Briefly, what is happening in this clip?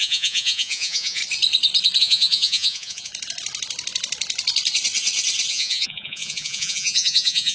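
Lovebird giving its long 'ngekek' chatter: a fast, continuous run of high chirps. It keeps going in long stretches with only a few brief breaks.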